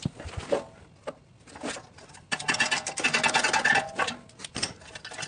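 Ratchet wrench clicking rapidly for about a second and a half as a muffler bolt is worked loose, with a few scattered metal clicks and scrapes before it.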